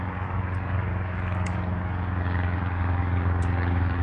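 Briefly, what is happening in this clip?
Steady engine drone with a low hum, slowly growing louder, with a few faint clicks.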